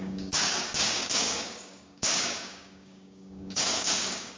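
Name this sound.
airsoft gun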